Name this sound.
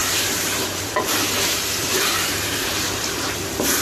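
frying pan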